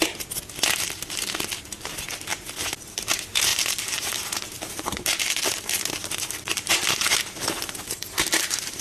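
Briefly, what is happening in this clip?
Hands crushing dyed gym chalk blocks and squeezing handfuls of loose chalk chunks and powder: an irregular run of crunching, crumbling crackles.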